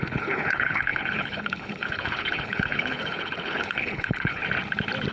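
Underwater sound picked up by a submerged camera: a steady crackling hiss with scattered sharp clicks, and a few bubbling gurgles near the end.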